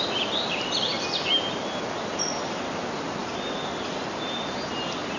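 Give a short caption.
Wild songbirds chirping in short, high calls that come in scattered clusters, over a steady rushing background noise.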